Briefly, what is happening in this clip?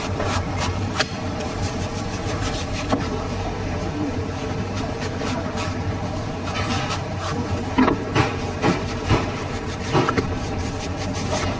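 A kitchen knife slicing and scraping the rind off a whole watermelon, with irregular sharp clicks of the blade and a steady background hum.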